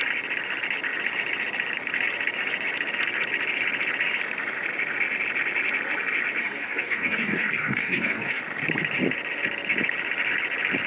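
Steady, high-pitched chorus of insects, an unbroken dense buzzing trill, with a few soft low bursts in the last few seconds.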